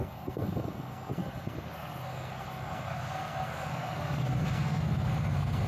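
Approaching CSX freight led by SD70MAC diesel-electric locomotives, their two-stroke EMD 16-cylinder engines giving a low, steady rumble that grows steadily louder as the train nears. A few sharp clicks sound in the first two seconds.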